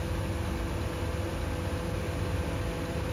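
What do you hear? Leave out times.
Scania P360 rear-loader garbage truck's diesel engine running.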